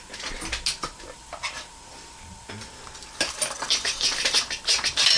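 A steel knife clicking and scraping against a wooden chair, mixed with knocks of wood and cloth rustling as someone works at it. There is a louder scrape about five seconds in, and a low, steady sound comes in near the end.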